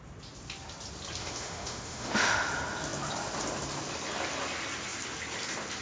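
Shower water running: a steady spray hiss with patter and drips, growing louder about two seconds in.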